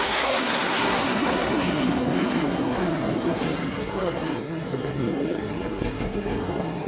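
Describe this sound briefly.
F-16 fighter jet's engine in afterburner during a low pass and steep climb-out: a loud, even rushing jet noise.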